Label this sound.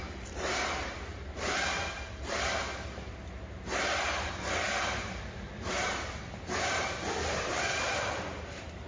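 scraping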